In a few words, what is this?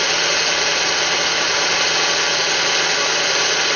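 drill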